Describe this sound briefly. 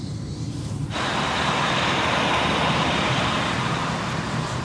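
A car's engine and road rumble heard from inside the cabin.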